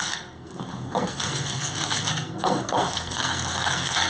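Wire whisk scraping and rattling against a stainless steel bowl while beating margarine, egg, sugar and yeast together. Briefly quieter about half a second in, then irregular scraping with a few sharper knocks of the whisk on the metal.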